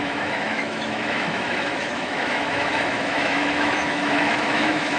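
Coal forge being blown by hand, its lever-worked air supply giving a steady rushing with a faint hum that rises slightly near the end.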